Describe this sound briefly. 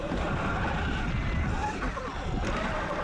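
Wind buffeting the microphone over the whine of a Sur-Ron electric dirt bike riding over dirt, the whine rising and falling in pitch with the throttle.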